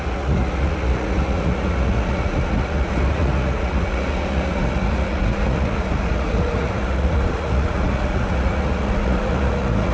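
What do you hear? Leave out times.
BMW F800 GSA's parallel-twin engine running at a steady highway cruise, with wind rumble on the microphone.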